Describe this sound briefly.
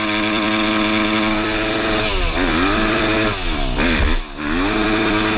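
Enduro dirt bike engine running loud at high revs close to the microphone.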